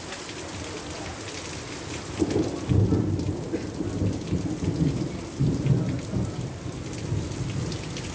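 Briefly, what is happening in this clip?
Heavy rain falls steadily and runs off a roof edge.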